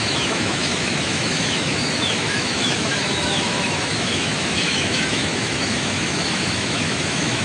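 Outdoor ambience: a steady hiss with faint, short bird chirps scattered through it.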